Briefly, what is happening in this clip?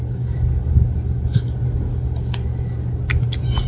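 A metal spoon tapping and clicking in a metal cup of thick cornstarch-and-glue paste, in scattered light clicks over a steady low hum.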